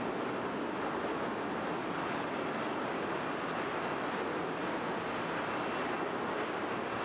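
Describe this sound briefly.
Steady rushing churn of propeller wash behind the departing M/V Samish, a Washington State Olympic-class ferry, with wind on the microphone.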